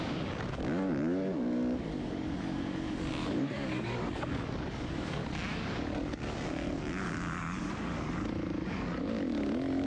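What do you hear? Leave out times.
Motocross dirt bike engine heard from an onboard camera, revving hard and dropping back over and over as the rider accelerates, shifts and rolls off around the track.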